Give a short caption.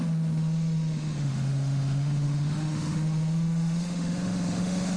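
Heavy diesel truck engines under full load pulling a weight-transfer sled, the revs sagging slowly as the sled's weight builds.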